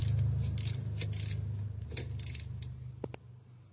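Metal clinks and clicks of a deep 12 mm socket and ratchet working on a glow plug fitting in a Duramax diesel's engine bay: a handful of short, uneven metallic bursts in the first few seconds, then two faint clicks, over a low hum that fades out near the end.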